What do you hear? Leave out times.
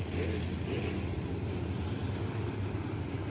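A field of IMCA Stock Car V8 engines circling a dirt oval at reduced pace before a restart, the engine pitch rising and falling as cars pass.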